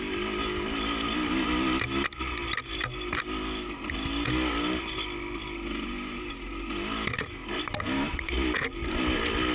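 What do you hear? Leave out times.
Dirt bike engine revving up and down under constant throttle changes while riding a rough dirt trail, with frequent sharp knocks and rattles from the bumps.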